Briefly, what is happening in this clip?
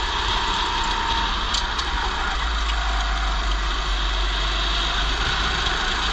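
Kart engine running under the driver during a race, its pitch rising and falling slowly with speed between corners and straights. Heavy wind rumble on a helmet-mounted camera microphone runs under it.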